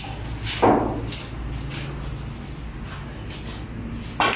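Snooker cue and balls knocking: two sharp clicks, one about a second in and a louder one near the end, with fainter clicks between.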